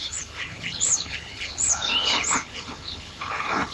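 Small birds chirping faintly: a handful of short, high chirps about a second apart, with a brief rustle about three seconds in.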